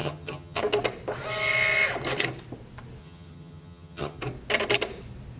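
Star TSP650II thermal receipt printer powering up into its self-test: a few clicks, then about a second of the paper-feed motor whirring in a steady whine as the test page prints, and another run of sharp mechanical clicks about four to four and a half seconds in.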